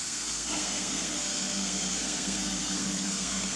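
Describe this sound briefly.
Water from a wall tap pouring steadily into a metal basin of washing, with a steady low hum underneath.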